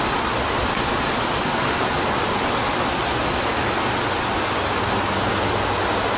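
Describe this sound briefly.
Steady high-pitched insect chorus, held without a break over a faint hiss.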